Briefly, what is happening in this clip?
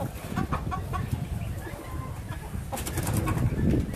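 Birds chirping in short, scattered calls over a steady low rumble on the microphone.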